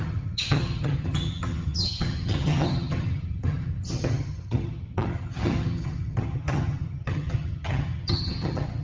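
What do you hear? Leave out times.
Basketballs dribbled fast and hard on a gym floor, a dense run of bounces with short high squeaks among them.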